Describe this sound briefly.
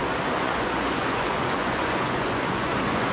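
Fast-flowing river: a steady, even rush of running water.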